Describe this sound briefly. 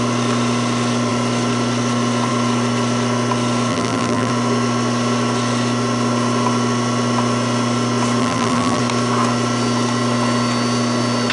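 Steady low electrical hum.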